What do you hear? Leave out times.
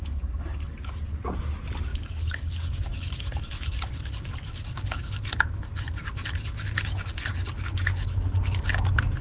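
Toothbrush scrubbing a dog's teeth, with many small wet clicks from the dog's mouth as it chews at the brush.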